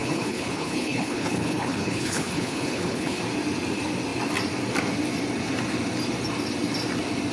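Steady low hum of room noise, with a few faint clicks and taps from kittens playing on cardboard scratcher pads and a tiled floor.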